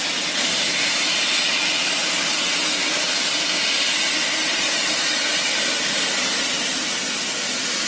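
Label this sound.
steam locomotive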